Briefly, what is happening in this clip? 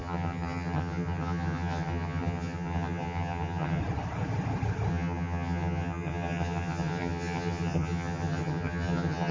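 SRT diesel locomotive 4033 running steadily as it hauls a passenger train past, an even engine drone over the low rumble of the moving train.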